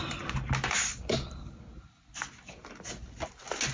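Light, scattered clicks and rustles of paper and small items being moved around on a tabletop by hand, the sharpest click about a second in.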